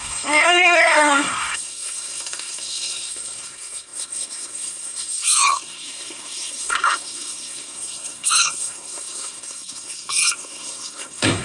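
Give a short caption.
Elderly ginger cat meowing in protest while being rinsed in a bathtub.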